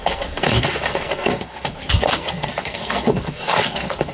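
Cardboard box of deep-dish pie shells being opened and handled: an irregular string of sharp crinkles, rustles and light taps of cardboard and packaging.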